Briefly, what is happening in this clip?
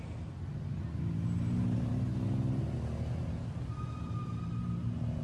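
Tuk-tuk engine running under way, its pitch climbing and dropping several times as it speeds up and slows in traffic.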